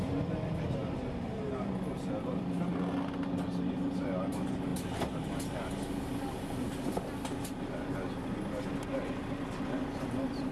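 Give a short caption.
City street sound: a vehicle engine humming steadily, with people's voices mixed in.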